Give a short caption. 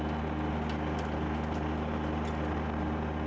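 Kubota BX2680 sub-compact tractor's three-cylinder diesel engine running at a steady speed, with its rear-mounted snow blower running, clearing light, fluffy snow.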